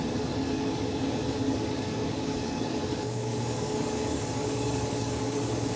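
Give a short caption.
High-speed film slitting and rewinding machine running steadily.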